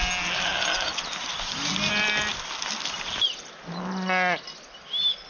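Sheep bleating: three calls a second or two apart, the last one the loudest. A few faint high chirps follow near the end.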